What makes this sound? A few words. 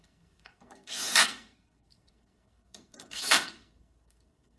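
cordless drill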